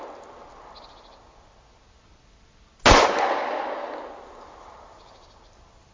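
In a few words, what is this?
pistol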